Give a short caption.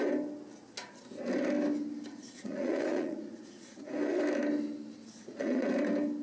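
Single-point lathe threading tool cutting an internal thread in a brass cap, with the lathe turned by hand.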